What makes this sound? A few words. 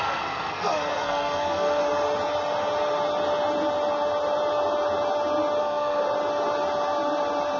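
commentator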